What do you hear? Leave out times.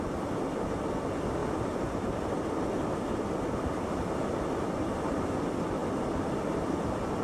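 A steady, loud rushing noise with no breaks or distinct events.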